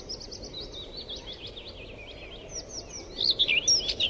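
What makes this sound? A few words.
songbird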